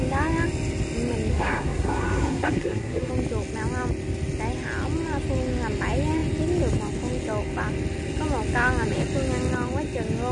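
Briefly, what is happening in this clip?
A woman talking over the steady drone of a small engine, with wind buffeting the microphone.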